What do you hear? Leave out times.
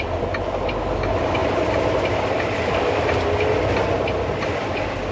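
Steady rumble and hiss of a vehicle driving on a rain-soaked highway, heard from inside the cabin: tyres on wet pavement with the engine underneath.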